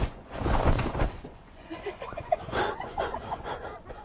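Clothing rustling and knocking as an arm is flapped at a wasp in the van's open doorway, then a few short, stifled bleat-like laughs.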